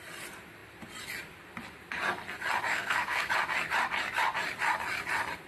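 Spatula scraping and stirring gram flour (besan) roasting in ghee in a pan, in quick repeated strokes, lighter at first and stronger from about one and a half seconds in.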